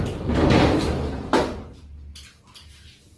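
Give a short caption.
Two people eating at a table.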